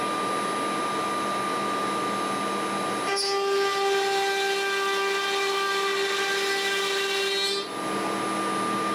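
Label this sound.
CNC router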